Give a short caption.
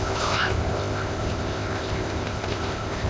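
Pot of rice and grape leaves simmering with a low sizzle.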